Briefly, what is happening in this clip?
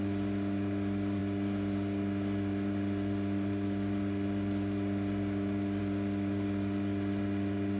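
Electric pottery wheel's motor humming steadily as the wheel spins, a low even hum that holds one pitch throughout.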